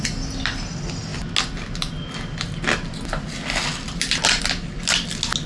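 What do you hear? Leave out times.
Crunchy Boy Bawang snack mix being bitten and chewed, with irregular sharp crunches throughout.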